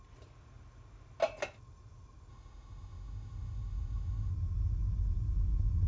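A deep, low rumble swells steadily louder from about two and a half seconds in, a tension-building effect with no visible source in the kitchen. Two sharp clicks come close together a little before it starts.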